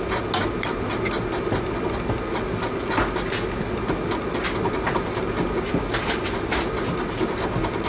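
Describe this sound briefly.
Craft-knife blade cutting and scratching screentone on a manga page: irregular runs of short, quick scrapes with brief pauses, over a low steady hum.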